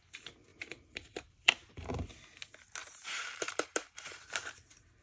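Handling of a small plastic zip bag and a plastic drill pot: scattered light clicks and ticks and a short stretch of crinkling as loose resin diamond-painting drills are tipped into the bag.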